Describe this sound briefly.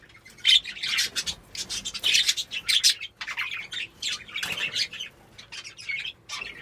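Budgerigars chattering, a dense, rapid run of high chirps and warbles that goes on with only brief gaps.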